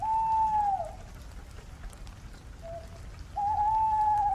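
Steady rain with two long, level-pitched animal calls, each lasting about a second and dropping slightly at the end, and a short fainter call between them.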